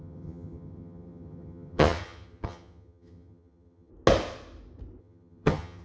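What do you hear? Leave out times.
Cleaver chopping through crisp fried pork belly onto a plastic cutting board.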